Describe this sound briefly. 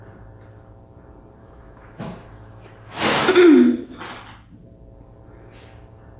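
A woman's effortful breathing during side-lying leg lifts.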